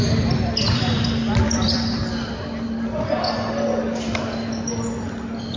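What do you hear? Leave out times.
A basketball dribbled on a hardwood gym floor in repeated sharp bounces, with sneakers squeaking on the court and players calling out, all ringing in a large hall. A steady low hum sits under it.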